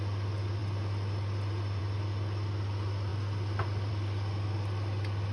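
A steady low hum with a faint haze of noise, and one light knock about three and a half seconds in from a wooden spatula against the pot.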